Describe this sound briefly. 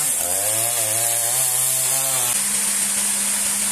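Sawmill machine noise cut together.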